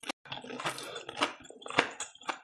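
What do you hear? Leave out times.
Close-up eating sounds of breaded fried cheese: the crumb crust crackles and crunches under the teeth.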